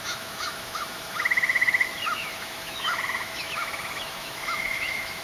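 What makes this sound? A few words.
sparrow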